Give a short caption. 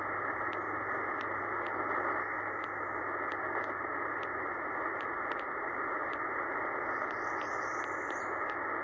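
Shortwave band noise from a Tecsun PL-990x receiver in upper sideband mode: a steady hiss, narrowed by the sideband filter, as the tuning knob is turned down through the 13 MHz band. Small clicks come in a loose string as the tuning steps, and no clear station comes through.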